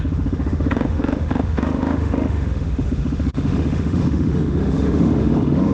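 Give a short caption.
ATV engines running close by, idling and revving.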